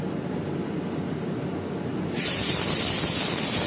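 Pressure cooker whistling: about two and a half seconds in, a sudden loud hiss of steam venting through the weight valve starts and runs on steadily. The cooker has come up to full pressure with the green peas inside.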